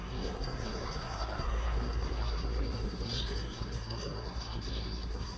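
Small birds chirping: a high, rapid chirp repeats evenly about five times a second, with a few separate short chirps in the middle, over a steady low rumble.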